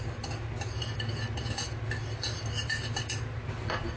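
Light clinks and taps of a ceramic plate against a small ceramic bowl and of utensils on the countertop, with a few sharper clinks in the second half. A steady low hum sits underneath.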